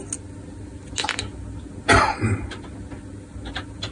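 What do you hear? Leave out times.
Small metal drill-gearbox parts clicking and clinking as they are handled and lifted out during disassembly: scattered light taps.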